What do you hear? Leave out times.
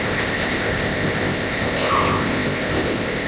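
Steady wash of shallow sea water at a rocky shore.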